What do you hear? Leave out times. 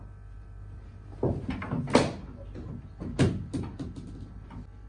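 Indoor cricket play: a string of sharp knocks of a hard ball against bat, tiled floor and wooden board.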